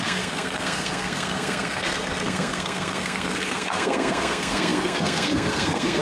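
Steady trickle and lapping of pool water, with a faint steady hum underneath; a few short, louder splashes or knocks come in the second half.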